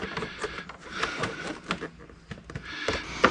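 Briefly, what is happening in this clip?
Plastic body panels of a Can-Am Spyder RT being handled and pushed into place.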